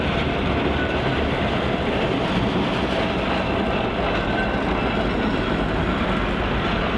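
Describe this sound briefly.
Blackpool heritage trams running along street track: a steady rumble of steel wheels on rails.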